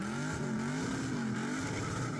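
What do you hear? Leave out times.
Chevrolet Chevelle SS doing a burnout on a wet pad. The engine revs up and down again and again while the rear tyres squeal in a steady high note, in two long spells with a quieter lull between them.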